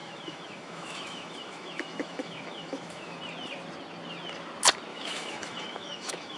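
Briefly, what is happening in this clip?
Sharp snips of a hand nail clipper cutting a baby monkey's nails.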